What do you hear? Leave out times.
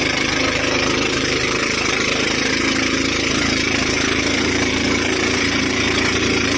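A boat's gasoline engine running steadily as the boat moves across open water.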